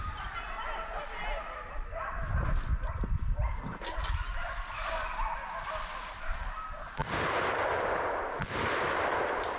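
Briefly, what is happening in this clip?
Hunting dogs baying on the trail of a wild boar.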